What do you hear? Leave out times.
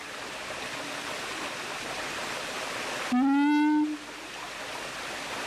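Siamang calling.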